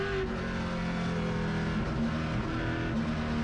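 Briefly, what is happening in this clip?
Holden Torana touring car's racing engine heard from inside the cockpit at race pace, revs climbing through the gears and falling away under braking and downshifts.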